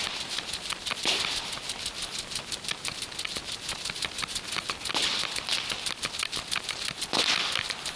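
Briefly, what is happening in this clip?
A person walking through dry field grass, an irregular run of crunching steps with the swish of grass between them.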